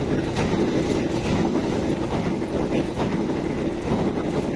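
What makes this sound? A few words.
passenger train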